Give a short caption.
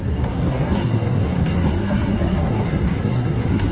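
Passenger train coaches rolling past close by at speed: a steady loud rumble with the wheels clicking irregularly over the rail joints.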